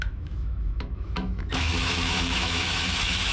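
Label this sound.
cordless ratchet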